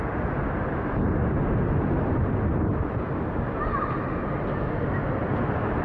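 Steady outdoor background noise heard through a phone's microphone: a low rumble of distant traffic, growing a little louder about half a second in.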